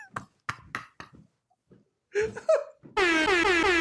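A brief soft laugh. About three seconds in, a loud, long horn-like tone starts suddenly. It dips slightly in pitch and then holds steady.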